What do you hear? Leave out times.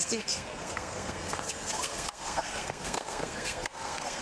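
Tennis point on a hard court: a string of sharp racket-on-ball hits and ball bounces over steady crowd noise.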